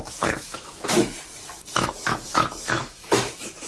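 A man imitating hawking and spitting: a string of short, rough throat-clearing and spitting noises in quick, irregular succession.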